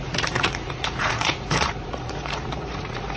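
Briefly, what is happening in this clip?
Resealable plastic bag crinkling in irregular crackles as hands open it and reach in for pepperoni slices.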